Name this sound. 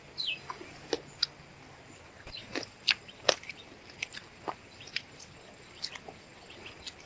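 fruit peeling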